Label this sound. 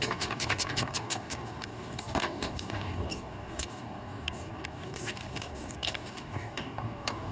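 ratchet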